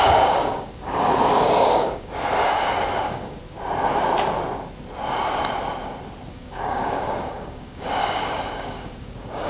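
A woman's loud, deep breathing, about eight even breaths in and out of roughly a second each, as she holds a demanding standing balance yoga pose.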